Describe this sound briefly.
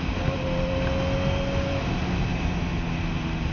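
Kawasaki Ninja ZX-10R's inline-four engine under way.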